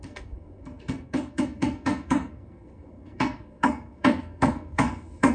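Hammer tapping a piece of hardware into a particleboard flat-pack desk panel: a few light taps, then a string of sharp knocks at about four a second. After a short pause the strikes go on harder.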